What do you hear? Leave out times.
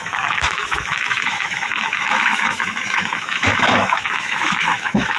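Doenjang noodle soup in a hot earthenware ttukbaegi, still bubbling and crackling off the heat. A few sharper knocks come as the pot is handled with a towel.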